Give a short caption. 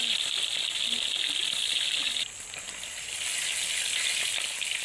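Food frying in hot oil: a steady sizzle with fine crackling.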